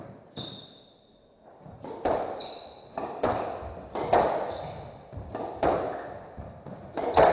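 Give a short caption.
A squash rally: the ball is struck by the racquets and smacks off the court walls in a quick, steady back-and-forth of sharp hits, each one echoing in the enclosed court.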